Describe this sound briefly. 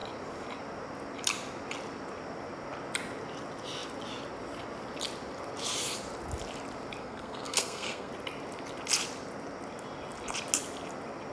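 Close-miked eating of instant noodles: wet chewing and slurping in short, irregular bursts over a steady background hiss.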